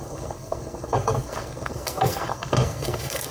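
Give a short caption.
A ladle stirring broth in a stainless steel stockpot: liquid sloshing, with a scattering of light knocks of the ladle against the pot.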